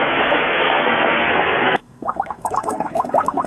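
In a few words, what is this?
rain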